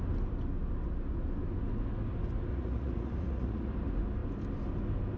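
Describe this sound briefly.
A car driving at a steady speed: continuous low road and engine rumble.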